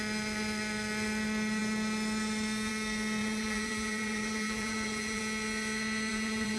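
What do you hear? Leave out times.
Raptor 30 RC helicopter's nitro glow engine and rotor running at a steady high pitch while it hovers low.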